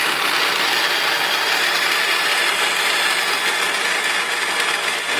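Personal electric blender running, its motor whirring as it purees fruit, then cutting off suddenly near the end.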